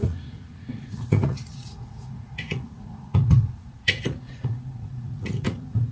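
Needle-nose pliers clicking and scraping against a hard drive's thin metal cover seal as it is lifted and peeled off: a scattering of sharp ticks and small taps, the loudest about three seconds in.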